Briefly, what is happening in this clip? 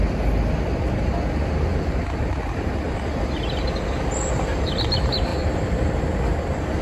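Steady low rumble of outdoor background noise.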